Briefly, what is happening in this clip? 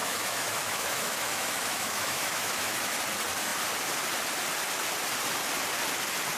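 Fast mountain creek rushing over rocks: a steady, unbroken whitewater rush.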